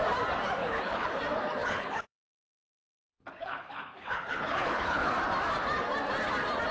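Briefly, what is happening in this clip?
People laughing and chuckling in a short clip that repeats.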